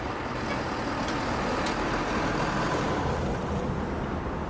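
Lifted Ford Super Duty pickup truck pulling in and running, a steady low engine sound with a higher rushing noise that eases off about three seconds in.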